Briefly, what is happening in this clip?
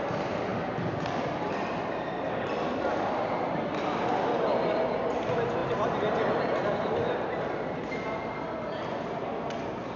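Indistinct chatter of many people echoing in a large sports hall, with frequent sharp clicks of badminton rackets striking shuttlecocks scattered throughout.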